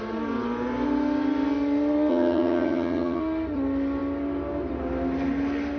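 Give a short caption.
Car engine running hard on a racing circuit.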